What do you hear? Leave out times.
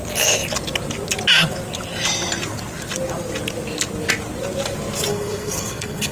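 Eating at a table: chopsticks clicking against porcelain plates and bowls, and instant noodles being slurped and chewed.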